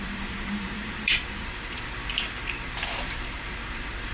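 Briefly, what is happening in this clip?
Boiled crab shell cracking and snapping as it is broken and peeled apart by hand: a few scattered crisp clicks.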